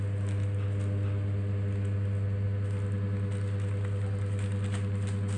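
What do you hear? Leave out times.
A steady low hum throughout.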